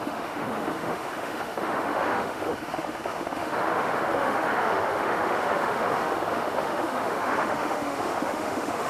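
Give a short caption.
Dirt bike engine running while the bike rides along.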